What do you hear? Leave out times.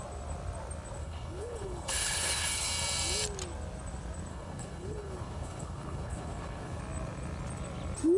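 Black-chinned fruit dove calls.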